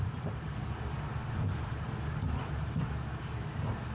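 Kitchen knife slicing raw chicken breast on a plastic cutting board, the blade knocking the board about four times at uneven intervals, over a low steady hum.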